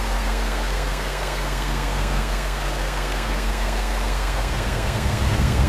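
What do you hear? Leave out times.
Steady rush of a heavy column of pouring water, with a low steady machine hum underneath.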